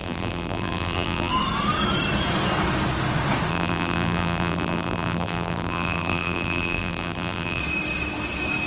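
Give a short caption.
A JR Freight EH200 electric locomotive and its container wagons running slowly into a station.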